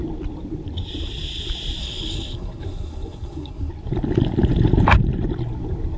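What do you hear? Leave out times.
Scuba diver breathing through a regulator, heard underwater.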